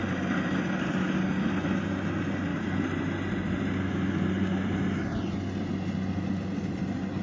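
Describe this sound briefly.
Kubota DC-70 rice combine harvester working a field: its diesel engine and threshing machinery run with a steady hum.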